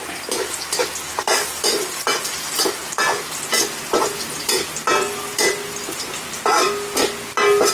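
Metal spatula scraping and stirring in a wok, about two or three strokes a second, over a steady sizzle of meat, chili, onion and garlic frying in oil.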